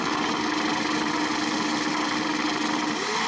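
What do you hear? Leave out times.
Big-turbo Cadillac ATS-V drag car's engine idling steadily at the starting line.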